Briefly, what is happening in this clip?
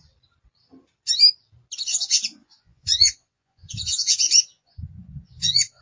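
Male olive-backed sunbird (sogon) singing.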